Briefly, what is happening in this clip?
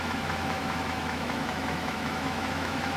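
Steady low background hum of room tone with a faint thin steady whine; no distinct sounds.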